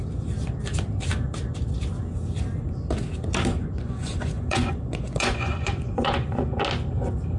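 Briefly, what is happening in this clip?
Tarot cards shuffled softly by hand.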